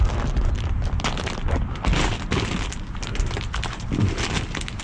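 Gloved hands rummaging through dumpster trash: plastic bags and debris rustling and crinkling, with irregular clicks and a sharper knock about two seconds in.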